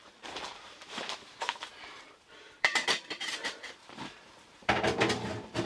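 Metal stovepipe sections on a small tent wood stove clinking and clanking as they are fitted back together. There are scattered light clinks, then a burst of clatter about three seconds in and another about five seconds in.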